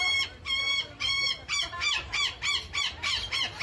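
Parrot squawking over and over in harsh, grating calls: a few drawn-out squawks, then a quickening run of short ones at about four a second.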